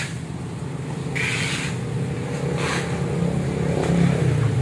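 A motor vehicle's engine running, growing louder to a peak about four seconds in and then easing off, as if passing by.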